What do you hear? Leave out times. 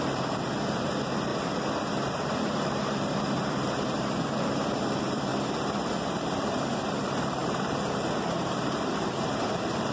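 Helicopter hovering, its rotor and engine running steadily, over the continuous rush of a flash flood tearing through a rocky canyon.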